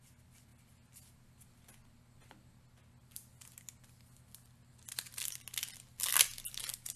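Foil wrapper of a Magic: The Gathering booster pack crinkling as it is gripped and torn open, starting about five seconds in. Before that there are faint light taps of cards being handled and set down.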